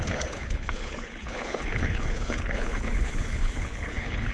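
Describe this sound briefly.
Mountain bike rolling over a dirt trail.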